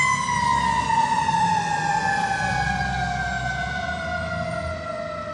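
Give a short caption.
Fire engine siren passing and driving away: one loud tone that holds.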